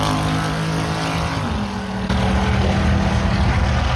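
A Chevrolet S-10 Blazer's engine running as it drives past and away, its note slowly falling. About two seconds in, the sound changes to a steadier, lower engine sound from farther down the strip.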